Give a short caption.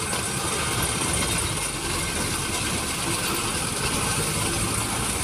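A tractor-mounted ZEPPELIN 235 cm forestry mulcher runs steadily as it chews through shrubs and dry brush, with the tractor's engine underneath. The rotor's noise is dense and continuous, shot through with constant crackling and clatter from the wood being shredded.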